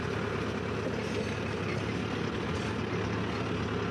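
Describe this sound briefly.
Mahindra Arjun Novo 605 DI tractor's diesel engine running steadily, heard from the driver's seat.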